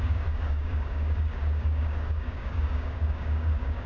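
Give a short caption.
Car driving slowly: a steady low rumble of engine and road noise.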